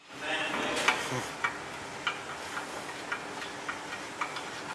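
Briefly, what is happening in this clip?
Hand screwdriver driving screws into the top of an aluminum tire-rack support rail.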